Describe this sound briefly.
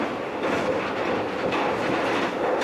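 Hanshin Railway electric train running at speed, heard from on board: a steady rolling rumble with wheels clicking regularly over rail joints.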